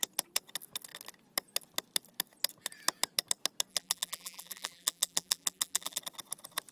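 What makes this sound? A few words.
knife on bamboo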